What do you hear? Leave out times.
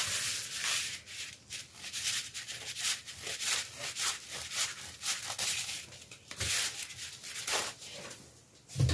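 Crepe paper rustling and crinkling in short, irregular bursts as it is handled and folded.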